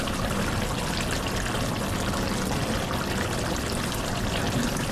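Duck curry simmering in an open pot: the water released from the meat is bubbling with a steady hiss and faint scattered pops.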